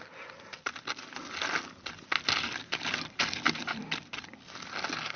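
Crispy fried coating of BBQ Golden Olive fried chicken drumsticks crackling and rustling as a gloved hand picks one out of the pile and turns it, in many short, dry crackles.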